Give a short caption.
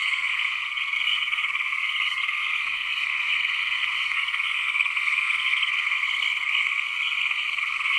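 Frogs calling in a dense, steady night chorus, many voices overlapping into one continuous high-pitched mass with a lower layer of calls beneath it.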